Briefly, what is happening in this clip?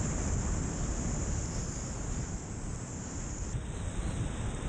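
Whitewater rapids rushing and churning close around a kayak, with water and wind buffeting the kayak-mounted camera's microphone.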